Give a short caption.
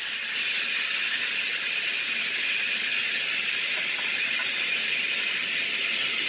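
Sawmill band saw running and cutting timber: a steady high-pitched hiss with no pauses.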